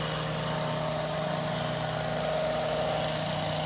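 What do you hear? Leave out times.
Gas-powered hedge trimmer's small engine running at speed, its reciprocating blades cutting down dried ornamental grass.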